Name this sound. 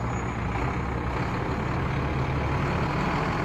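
truck engine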